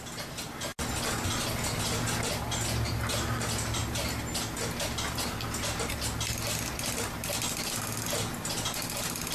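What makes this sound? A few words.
clock movement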